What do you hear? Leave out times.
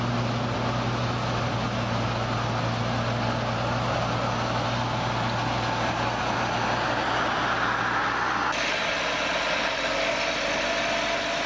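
Heavy farm machinery engines running steadily: first a low, steady drone.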